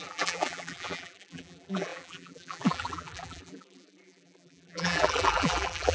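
Water splashing and trickling in irregular bursts from hands working in water while fishing by hand for catfish. It dies away to near quiet about halfway through, then comes back as a louder stretch of splashing with a low rumble.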